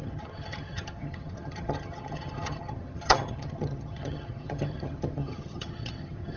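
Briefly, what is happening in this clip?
Steel G-clamp being handled and fitted against a trailer's metal number-plate panel: scattered sharp clinks, clicks and taps of metal on metal over a steady low hum.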